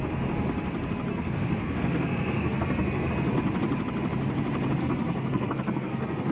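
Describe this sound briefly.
Helicopter flying overhead.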